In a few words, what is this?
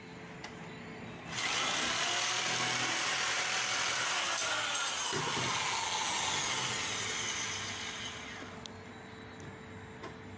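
metal shear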